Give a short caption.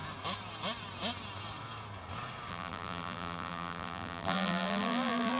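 Small two-stroke engines of 1/5-scale gas RC cars revving up and down as they are driven, with a buzzy, rasping note.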